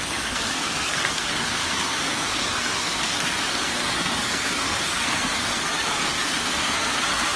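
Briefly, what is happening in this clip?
Creek water pouring over and around the logs of a small dam's log spillway, a steady rushing and splashing flow.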